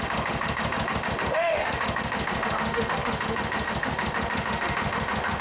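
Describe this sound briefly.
Old tractor engine idling with a fast, regular beat under crowd chatter.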